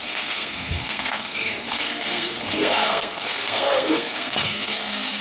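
Green chillies sizzling in hot oil in a wide dark pan, with a metal spatula scraping and tossing them; a steady hiss with scattered scrapes and clicks, one sharper clack about four and a half seconds in.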